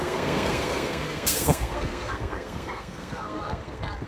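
Street traffic going by, a steady rumble with one short, sharp hiss about one and a half seconds in. Voices murmur faintly in the second half.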